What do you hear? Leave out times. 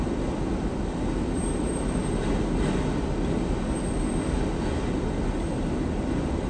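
Freight train of autorack cars rolling past with a steady noise of steel wheels on rail.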